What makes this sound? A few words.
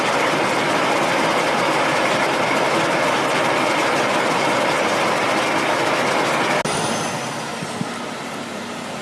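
truck engine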